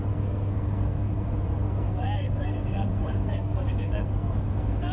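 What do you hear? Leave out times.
Loud, steady drone of a skydiving jump plane's engines heard inside the cabin during the climb.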